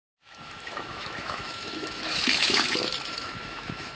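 Water running from a tap into a sink, splashing over a dyed cotton bag as gloved hands rinse and squeeze it. The sound starts about half a second in and splashes louder around the middle.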